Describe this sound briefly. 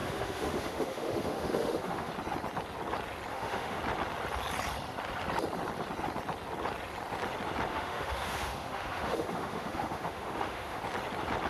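Steady wind buffeting on the microphone over the running of a motorcycle engine while riding along a road.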